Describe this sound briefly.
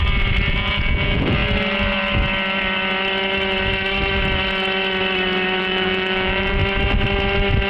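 Two model aircraft glow engines running together at a steady, constant speed while being run in. A few short low rumbles sit under the engine note.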